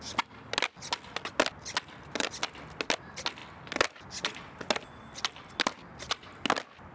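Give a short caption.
Skateboard being popped and flipped over and over in 360 flip attempts: the tail snapping on the asphalt, and the wooden deck and wheels slapping and clattering down.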